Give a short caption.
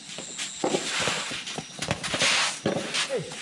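Soft tennis rally.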